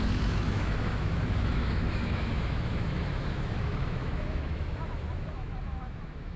Minquan E. Rd., Taipei City - In the corner
In the corner of the road, Pedestrian, Traffic Sound, Motorcycle sound
Binaural recordings, ( Proposal to turn up the volume )
Zoom H4n+ Soundman OKM II
Taipei City, Taiwan, 15 February, 17:51